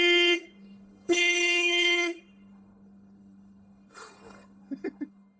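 A 12V Ring low-note disc car horn fitted to a Suzuki SV1000 motorcycle, sounded in two blasts of a steady tone: the first cuts off about half a second in, the second lasts about a second.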